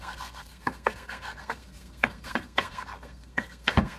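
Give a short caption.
Kitchen knife sawing through gimbap rolls on a wooden cutting board: rasping strokes through the seaweed wrap, with sharp taps as the blade meets the board. The knife is one she says needs replacing.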